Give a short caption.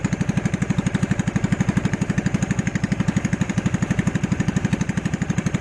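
Small engine driving a narrow river boat, running steadily at an even speed with a fast, regular pulse.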